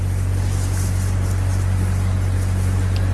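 A steady low mechanical hum, like an engine running at a constant speed, with no change in pitch or level.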